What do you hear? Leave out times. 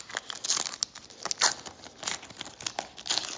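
Foil wrapper of a 2018 Donruss baseball card pack being torn open and crumpled.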